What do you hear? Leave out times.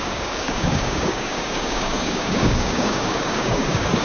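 River water rushing through a shallow riffle as a kayak runs down it, heard from on the kayak.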